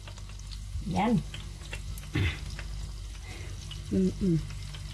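Food frying in a pan: a steady sizzle with small crackles.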